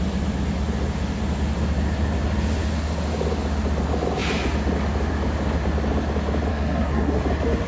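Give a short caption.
Diesel freight locomotive's engine running with a steady low drone as it approaches slowly.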